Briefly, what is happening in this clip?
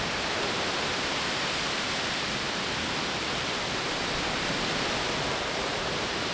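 Very heavy wind-driven rain from a severe thunderstorm, pouring down in a dense, even hiss with no let-up.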